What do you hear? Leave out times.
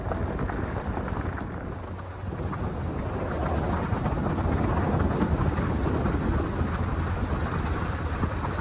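Car driving along a paved road.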